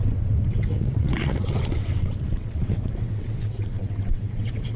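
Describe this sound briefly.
A steady low rumble on an open fishing boat, with a few sharp knocks from the camera being handled and moved about.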